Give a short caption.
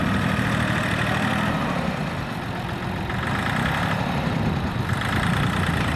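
Diesel engine of a Bobcat S250 skid-steer loader and a small tractor's engine running steadily.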